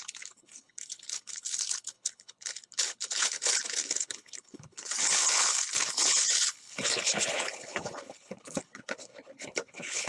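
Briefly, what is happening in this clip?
Trading-card pack wrappers from a 2018 Panini Diamond Kings baseball box being torn open and crinkled, one after another. The tearing comes in short rips.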